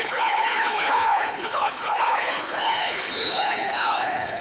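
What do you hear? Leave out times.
Many voices shouting and yelling from a gym crowd and coaches during a wrestling match, echoing in a large hall, with occasional thuds of the wrestlers on the mat.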